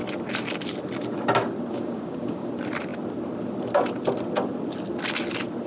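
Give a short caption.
Tissue paper squares handled and pressed onto sticky contact paper: faint, irregular crinkles and light taps.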